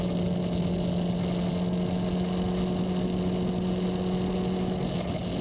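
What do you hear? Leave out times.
Sport motorcycle engine heard from on board the moving bike, holding steady revs with the rush of wind around it.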